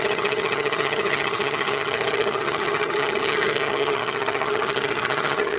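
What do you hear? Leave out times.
Scroll saw running steadily with a strong hum, its reciprocating blade cutting through a block of padauk wood.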